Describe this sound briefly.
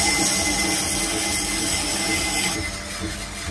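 Knife blade drawn across a spinning 400-grit sharpening wheel: a hissing, squealing scrape with a thin steady whine.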